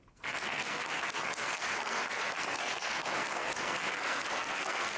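Audience applauding, starting suddenly about half a second in and keeping up as a dense, steady clatter of clapping.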